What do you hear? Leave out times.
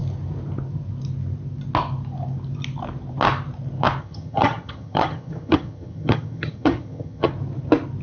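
A person biting and chewing crunchy pieces of edible chalk close to the microphone.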